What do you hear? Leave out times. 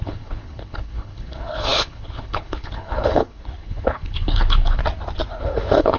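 Close-miked eating sounds: chewing and slurping spicy instant noodles and broth, with a metal spoon and fork scraping and clicking against the bowl.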